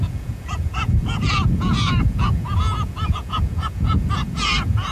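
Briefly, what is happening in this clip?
A seabird colony calling: many short, harsh honking calls in quick succession.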